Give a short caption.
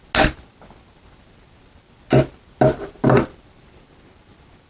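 Handling noises of needle-nose pliers and a small plastic part on a wooden tabletop.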